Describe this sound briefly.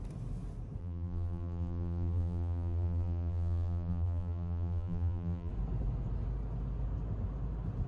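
Inside the cabin of a moving Opel car.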